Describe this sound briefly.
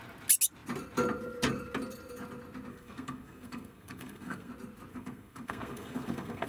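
A degu moving about its wire cage by the hay rack: steady rustling and pattering, with a handful of sharp clicks and taps spread through.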